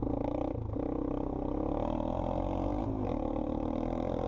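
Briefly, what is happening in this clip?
Sport quad (ATV) engine running under hard riding, its pitch rising and falling as the throttle opens and closes, heard through a helmet-mounted camera.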